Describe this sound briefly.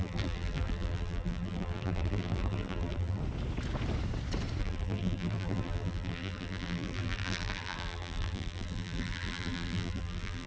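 Wind buffeting the microphone of a handlebar-view action camera during a mountain-bike descent, over the rumble of knobby tyres on a dry dirt trail. Many brief clatters come from the bike over bumps.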